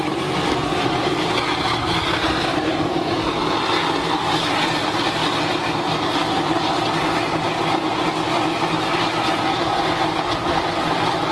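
Waste-oil burner firing into a steel drum furnace: a loud, steady roar like a jet engine on takeoff, with a low hum running through it.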